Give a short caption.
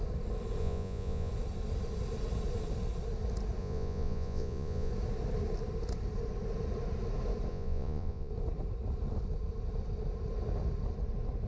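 Wind buffeting a GoPro's microphone on a bicycle moving at race speed, a loud, steady rumble with a hum running under it and a few sharp clicks.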